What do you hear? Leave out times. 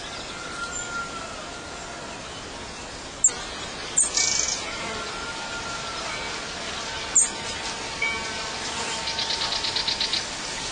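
Outdoor ambience of bird chirps.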